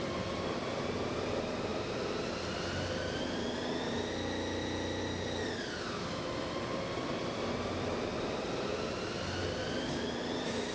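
Haas ST-20Y CNC lathe turning a D2 tool steel pin under flood coolant. A steady whine climbs slowly in pitch, drops about five seconds in, then climbs again and drops near the end, over the hiss of the coolant spray.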